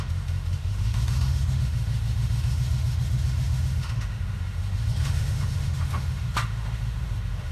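Rock-crawling Jeep's engine pulling at low revs under load as it climbs over a rock ledge: a deep, steady rumble that grows a little louder about half a second in. A brief sharp click sounds about two-thirds of the way through.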